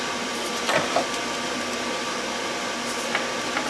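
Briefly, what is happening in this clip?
Steel repair plate clinking and knocking against a Jeep YJ frame as it is worked into position by hand.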